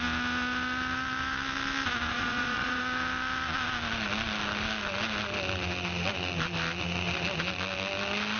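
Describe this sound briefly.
Race car engine heard from the cockpit at full race pace, revving up through the gears with stepped upshifts.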